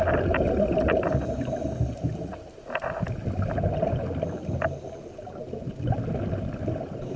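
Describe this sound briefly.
Scuba diver's breathing through a regulator, heard underwater.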